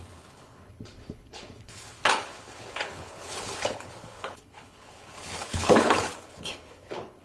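A hunting saddle and its gear being handled: irregular rustles of nylon straps and clinks of the metal buckles and carabiners, with loud sudden clatters about one and a half seconds in and again about five and a half seconds in.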